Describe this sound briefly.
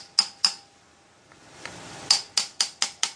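Hammer tapping on a steel socket used as a drift to seat the coil plate (stator) evenly into the aluminium crankcase of a Honda CD-70 engine.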